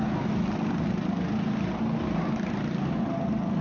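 Two motorcycles running at speed around a wooden wall-of-death drum, their engines loud and steady with no letup.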